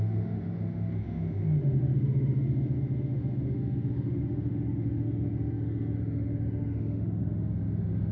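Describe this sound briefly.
Big motor yacht's engines droning low and steady across the water.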